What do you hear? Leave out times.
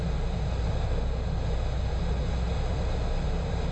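Steady driving noise of a car cruising along a road: a low tyre and road rumble with engine hum and a faint steady tone, unchanging throughout.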